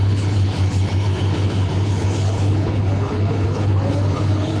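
Large hydraulic excavator's diesel engine running under load with a steady low drone, heard from inside the cab while the bucket dumps a load of overburden into a dump truck and swings back. From about three seconds in, a whine rises and then falls in pitch.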